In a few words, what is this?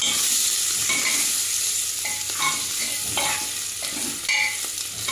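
frying food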